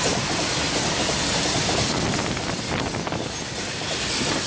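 Loaded goods train of covered wagons rolling past at close range: a loud, steady noise of wheels and wagons running on the rails.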